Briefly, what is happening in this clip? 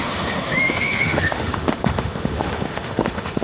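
Hoofbeats of several horses galloping over dry, stony ground.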